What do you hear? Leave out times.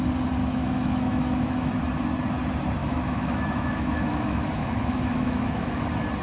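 Engine of a large farm machine working close by: a steady, loud drone with a low hum throughout.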